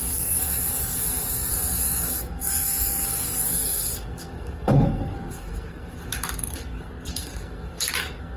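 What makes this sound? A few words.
spray paint can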